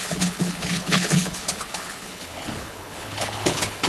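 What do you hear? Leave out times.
Scattered light clicks, taps and rustles as a small striped hardwood tea light holder is handled and turned over on a workbench.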